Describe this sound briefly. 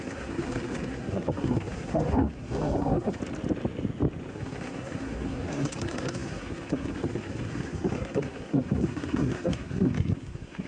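Downhill mountain bike rolling fast over a rough gravel trail: a continuous crunch of tyres and rattle of the bike over bumps, with wind buffeting the microphone.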